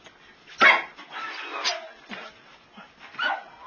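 A short-coated Bouvier puppy barking about three times, the first bark the loudest.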